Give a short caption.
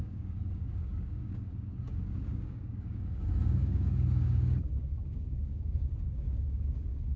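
Vehicle engine and tyre noise heard from inside the cab while driving.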